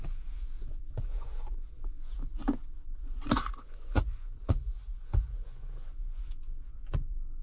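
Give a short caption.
Chery Tiggo 8's 1.6-litre petrol engine and road noise heard from inside the moving car: a steady low rumble with scattered clicks and knocks.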